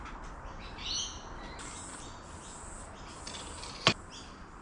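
Birds chirping and calling in the background, with one sharp knock about four seconds in.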